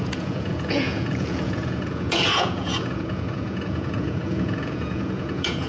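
Cookware knocking against a wok: a light clink about a second in, a louder clatter of a metal lid being set on the wok about two and a half seconds in, and a single sharp click near the end, over a steady low background hiss.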